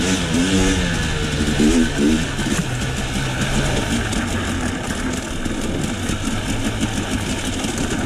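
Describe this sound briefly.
KTM enduro dirt bike engine pulling along a trail, its revs rising and falling with the throttle.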